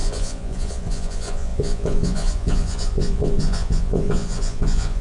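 Marker pen writing on a whiteboard: a quick run of short strokes and taps as letters are written, coming more often from about one and a half seconds in.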